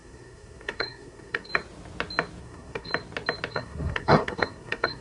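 Sycees bread maker's control panel beeping as its MENU button is pressed over and over to step through the programs to number 11, knead: about a dozen short, high beeps, each with a button click, with a brief louder noise about two thirds of the way through.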